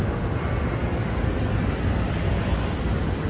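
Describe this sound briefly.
City street traffic.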